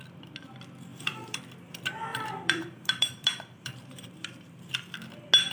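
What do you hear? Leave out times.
Metal spoon stirring a cocoa, sugar and milk mixture in a glass bowl, clinking and scraping against the glass in irregular taps.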